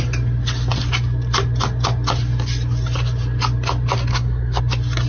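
A series of light taps and clicks as a paper tag and small craft tools are handled and set down on a cutting mat, with a quicker run of taps about one and a half seconds in and another about three and a half seconds in, when an ink blending tool is worked at the tag's edge. A steady low hum runs underneath.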